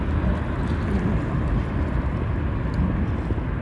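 Wind rumbling on the microphone: a steady low rumble, with a few faint ticks over it.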